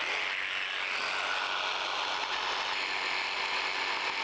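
Jigsaw with a coping foot starting up and running steadily at full speed, its blade cutting a cope into the end of a baseboard.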